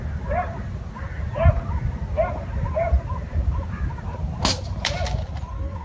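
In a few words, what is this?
air rifle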